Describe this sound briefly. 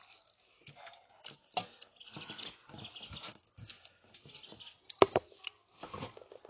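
Eating by hand from a plate: fingers scraping and gathering food on the dish, with scattered sharp clicks and knocks against the plate and some chewing.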